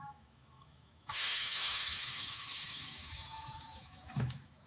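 Hot palm oil sizzling sharply as a wet ingredient goes into the pot, starting suddenly about a second in and dying away over about three seconds.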